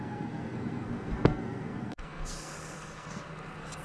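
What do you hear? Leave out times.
Case IH combine running steadily, heard from inside the cab while its unloading auger empties peas into a grain cart.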